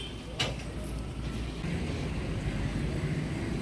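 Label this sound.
traffic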